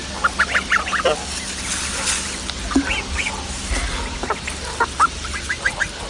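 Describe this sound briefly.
A flock of white domestic geese calling with short honks, many calls overlapping and scattered irregularly.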